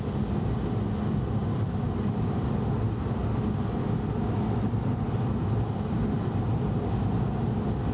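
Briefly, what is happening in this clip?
Steady cabin noise of a Chevrolet Spark cruising at highway speed: an even, low road-and-engine rumble that holds constant throughout.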